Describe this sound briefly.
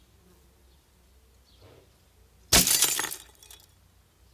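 Clear glass incandescent light bulb shattering as an air gun pellet hits it.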